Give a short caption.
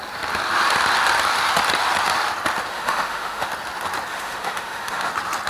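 Electric toy train running on its track, heard from a camera riding on one of its cars.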